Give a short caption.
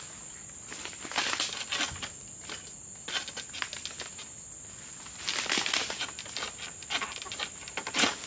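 Pole sickle (egrek) pruning oil palm fronds: irregular rustling and crunching of the fronds, broken by several sharp snaps.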